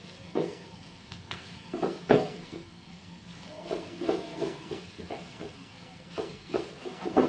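Wooden spatula stirring and tossing shredded cabbage in a non-stick wok, irregular scraping strokes about once or twice a second, over a light sizzle of stir-frying on a high flame.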